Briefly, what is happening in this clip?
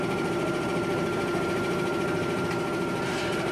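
Steady drone of forge machinery running, with a constant high whine.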